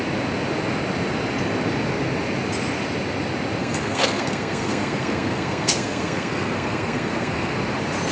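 Assembly-line roller and belt conveyor running steadily, with two sharp clicks about three and a half and five and a half seconds in.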